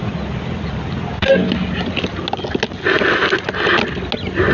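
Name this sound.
air rifle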